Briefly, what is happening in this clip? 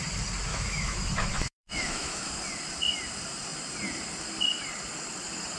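Night insect chorus: a steady, rapid pulsing trill over repeated short falling chirps.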